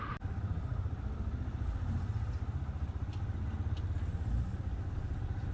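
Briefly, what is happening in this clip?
Yamaha XTZ 250's single-cylinder engine running under way in city traffic, with road and wind noise.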